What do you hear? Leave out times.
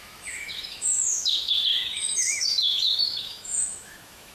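Birds singing.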